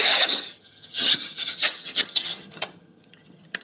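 Transfer tape being pulled off its roll: a loud rasping peel for the first half second or so as the adhesive lets go, then a few short crinkles and rustles of the loose sheet being handled, and one sharp click near the end.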